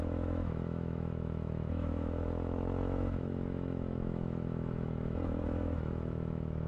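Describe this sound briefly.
Bajaj Dominar 400's single-cylinder engine running through an Akrapovic-style slip-on muffler, with the catalytic converter replaced by a resonator, under way at moderate road speed. The exhaust note rises and falls in pitch as the throttle changes.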